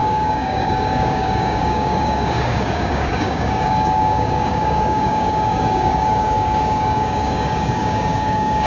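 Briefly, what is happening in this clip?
PVC wall and ceiling panel extrusion line running: steady machine noise with a constant high whine.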